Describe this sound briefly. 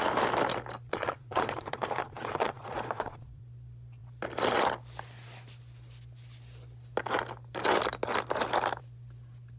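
Soft slate pencils being bitten and chewed, crunching in several bursts.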